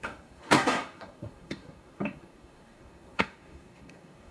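Handling sounds at a Vitamix blender: a few sharp plastic clicks and knocks, with a brief scrape about a second in and a loud click past three seconds, as the container lid is worked by hand.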